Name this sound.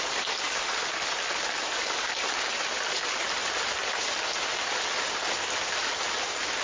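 rain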